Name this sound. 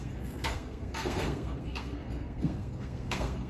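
luggage cart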